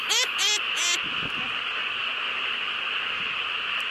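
A person laughs in a few short, high, wavering bursts during the first second or so. After that a steady high-pitched hiss holds at an even level.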